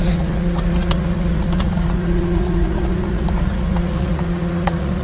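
Scattered light clicks and taps of a Phillips screwdriver and fingers on the plastic cruise control switch and steering-wheel hub, with one sharper tick near the end, over a steady low hum.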